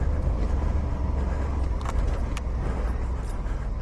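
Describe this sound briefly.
Honda Africa Twin's parallel-twin engine running at a steady pace while the bike is ridden along a rough dirt trail. Scattered clicks and knocks come from the bike over the uneven ground.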